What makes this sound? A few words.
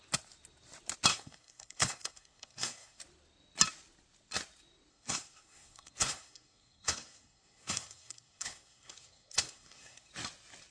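machete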